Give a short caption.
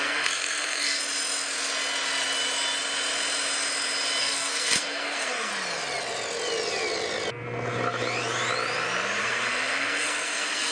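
Evolution 10-inch sliding miter saw making two metal cuts. Each time the motor whines slowly up to speed, the blade screeches through metal with a harsh high-pitched noise, and the motor winds down with a falling whine. The first cut is through an aluminum drop-ceiling grid strip.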